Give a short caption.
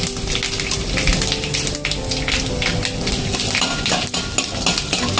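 Mustard seeds and broken dried red chillies crackling and sizzling in hot oil in a hammered steel kadai, while a steel spoon stirs and scrapes the pan. This is a South Indian tempering (tadka).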